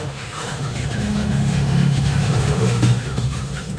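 Water running and splashing in a stainless steel sink.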